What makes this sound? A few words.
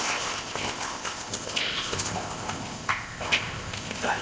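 footsteps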